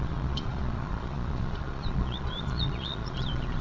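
Small birds chirping in short, quick high calls from about two seconds in, over a steady low hum.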